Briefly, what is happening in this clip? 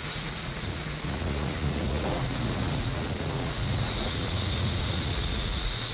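Small quadcopter drone's motors and propellers heard through the drone's own onboard camera.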